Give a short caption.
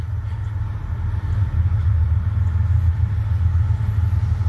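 BNSF freight train led by a GE C44-9W diesel locomotive approaching and passing close by, its low engine rumble growing louder.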